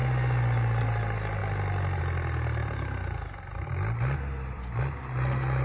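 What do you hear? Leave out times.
Belarus 562 tractor's diesel engine labouring under a heavy pull.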